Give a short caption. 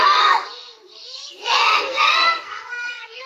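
A class of schoolchildren reciting Nepali phrases loudly in unison after the teacher.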